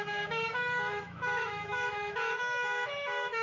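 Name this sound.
bus horn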